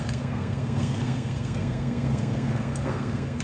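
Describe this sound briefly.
A few scattered light clicks and ticks from tools and bike parts being handled during brake cable work.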